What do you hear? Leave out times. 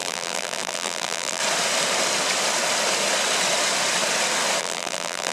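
Steady, even rushing of flowing river water.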